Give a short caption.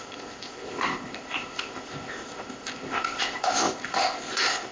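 Steel spoon clinking and scraping against a ceramic plate while the last of the gravy is gathered up.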